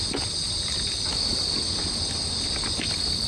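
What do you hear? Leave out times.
Night insects chirping in a steady, evenly pulsing high-pitched chorus.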